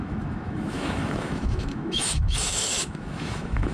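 Aerosol carburetor cleaner sprayed through a straw into the bowl jet of a Tecumseh carburetor, in two hissing bursts a little past halfway through, a short one and then a longer one of about half a second, to check that the jet's passages are clear.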